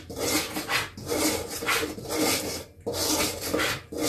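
Seasoned flour being stirred in a stainless steel mixing bowl: a run of scraping, rasping strokes, about one a second.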